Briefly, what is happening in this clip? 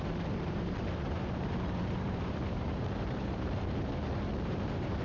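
Open-wheel race car's engine running hard on track, heard from the cockpit under heavy wind rush on the microphone.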